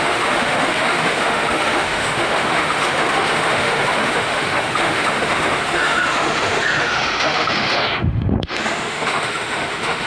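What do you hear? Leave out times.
Heavy rain falling on a wet road and roadside vegetation: a steady, dense patter of drops.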